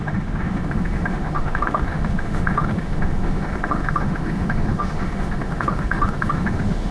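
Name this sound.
gravel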